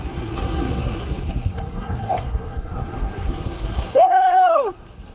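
Wind buffeting an action camera's microphone over the rumble of a mountain bike rolling along a dirt trail. About four seconds in, a short, loud vocal whoop rises and then falls in pitch.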